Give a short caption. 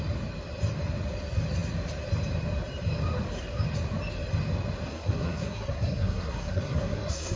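Covered hopper cars of a long potash freight train rolling past: a steady low rumble of wheels on rail, with a continuous high squeal from the wheels against the rail and occasional clicks.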